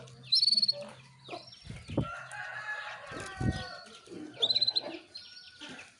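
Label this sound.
canary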